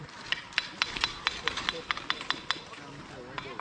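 A quick, irregular run of light, sharp taps or clicks, several a second, dying away about three seconds in.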